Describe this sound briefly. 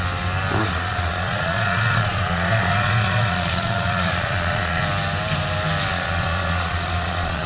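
A small engine running steadily, its pitch wavering slowly up and down.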